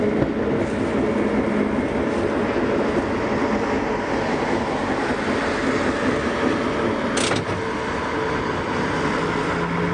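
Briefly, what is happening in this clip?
1904 ASEA-built SSB A2 tram running along its rails, heard from its open front platform: a steady running noise of wheels and motor.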